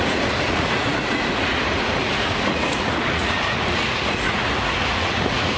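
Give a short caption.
Intermodal freight train of trailer-carrying flatcars rolling past close by at speed: a steady, loud noise of steel wheels on rail, with a few brief clanks.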